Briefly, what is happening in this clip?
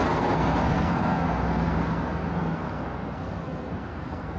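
A road vehicle drives past.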